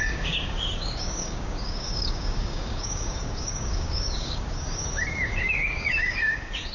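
Birds chirping over a steady low rumbling outdoor noise: repeated short, high, arched chirps, with a quick falling run of chirps a little past the middle, all fading out near the end.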